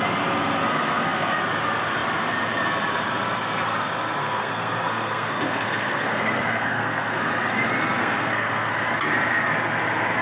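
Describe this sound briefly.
Diesel engines of heavy earthmoving machines, wheel tractor scrapers and a bulldozer, running under work, with a whine that rises and falls in pitch.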